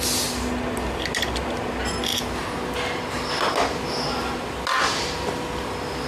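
A few light clicks and knocks from hand tools and small metal parts being handled at a workbench, the loudest a sharp knock about four and a half seconds in, over a faint steady workshop hum.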